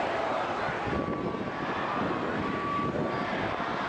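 Passing street traffic and the mixed voices of a large crowd of demonstrators, a dense steady din with faint snatches of pitched voice above it.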